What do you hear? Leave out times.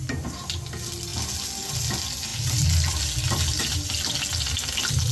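Urad dal and mustard seeds sizzling in hot sesame oil in a nonstick kadai, with a wooden spatula scraping and stirring through them.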